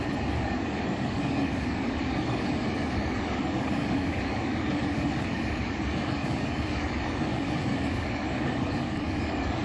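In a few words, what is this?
freight train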